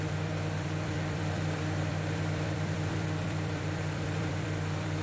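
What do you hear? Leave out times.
Lincoln SA-200 welder's Continental F162 four-cylinder gasoline engine running steadily at about 1,190 rpm.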